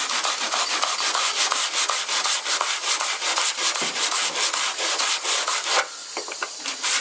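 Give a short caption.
Hand sanding of a Mustang trunk lid's seam edge with an abrasive pad: fast, continuous rubbing strokes of abrasive on metal.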